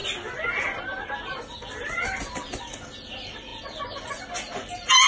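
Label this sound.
rooster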